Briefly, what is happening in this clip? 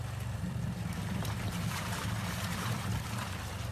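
Crafft CRB80-789ST twin-tub washing machine agitating a load of clothes in water.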